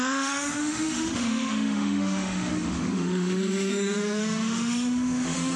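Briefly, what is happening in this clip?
GT3 race car engines driving past one after another, several at once. Each engine note climbs in pitch and drops sharply on the upshift, over and over.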